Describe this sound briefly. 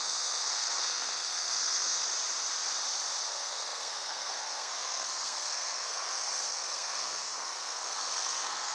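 Steady rush of wind and road noise on a vehicle-mounted GoPro while driving, with no clear engine note.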